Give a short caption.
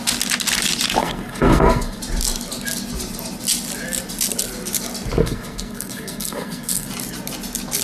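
Kitchen handling sounds: dishes and utensils knocking a few times.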